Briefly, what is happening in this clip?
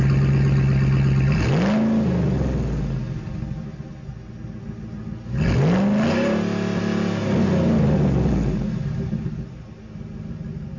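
Ford Raptor's 6.2-litre V8 revved repeatedly through its exhaust.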